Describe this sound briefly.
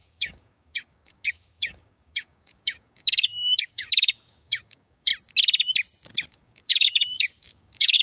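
Prenjak songbird calls in a noisy, agitated chattering series.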